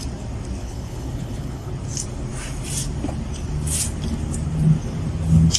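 A motor vehicle engine running nearby: a steady low hum that grows louder toward the end. Over it come a few short clicks and rustles as food is handled.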